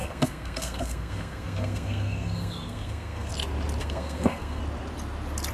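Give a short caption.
Close-up eating sounds of a man eating rice and grilled-eggplant salad by hand: chewing with his mouth full and a few sharp lip smacks.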